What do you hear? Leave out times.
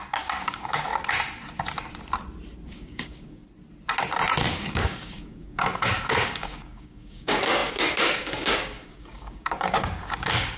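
Hard plastic clicks, taps and scrapes of a toy train engine being handled and turned over, its underside and battery cover fiddled with. The clicks come in irregular clusters with short quiet gaps between.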